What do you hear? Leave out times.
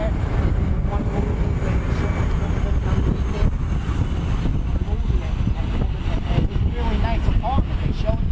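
A man talking on a city street, with a steady low rumble of wind on the microphone and passing traffic under his voice.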